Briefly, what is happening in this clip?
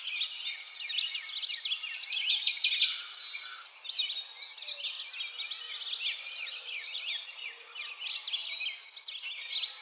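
Dense chorus of many small songbirds chirping, with no other sound.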